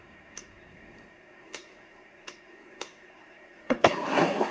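Four short, sharp clicks spread over about three seconds, then, near the end, loud rustling and clattering as hands rummage through items in a box.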